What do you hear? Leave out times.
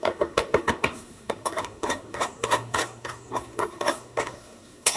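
Plastic wrappers of Ülker Dido chocolate wafer bars crinkling and tearing as the bars are unwrapped one after another, in irregular bursts of crackling.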